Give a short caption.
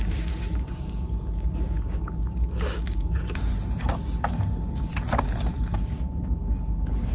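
A person biting into and chewing a green tortilla wrap held in cling film, with small crunches and clicks scattered throughout.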